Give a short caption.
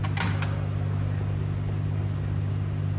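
Steady low mechanical hum, like a fan or small motor running, with a few short clicks or taps.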